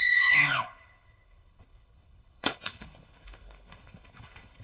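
Bull elk bugling: a held high whistle that drops away into low grunts in the first second. About three seconds in comes a single sharp snap, followed by scattered light crackles and knocks.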